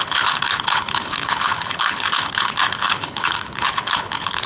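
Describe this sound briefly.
Plastic 3x3 Rubik's cube being turned fast by hand.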